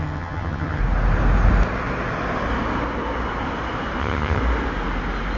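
Street traffic going by: a passing car's tyre and engine noise swelling and fading over a steady road hum. A low wind rumble on the microphone stops abruptly about two seconds in.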